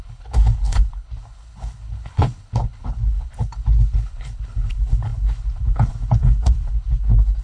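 Torx T20 screwdriver turning out the set screw of a car's rear-view mirror mount: scattered small clicks and scrapes, irregular, over a low rumble of handling noise.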